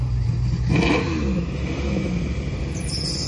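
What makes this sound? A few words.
car engine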